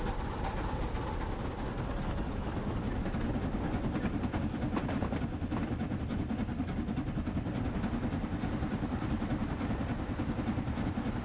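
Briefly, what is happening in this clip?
Sound-fitted Hornby model Bulleid Pacific steam locomotive running, with a steady rumble of steam-engine running sounds and the wheels on the track.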